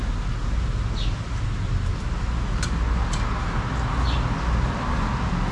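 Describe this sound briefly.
Steady low background rumble, with a few light, sharp clicks from the CNC robot's stylus and shuttle being handled on the calibration fixture.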